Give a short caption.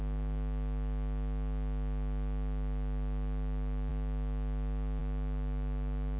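Steady electrical mains hum with a stack of buzzing overtones and a light hiss underneath, with no other sound.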